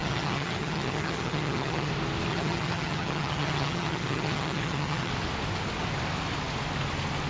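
Steady rush of fast-flowing river water, with a constant low rumble under it.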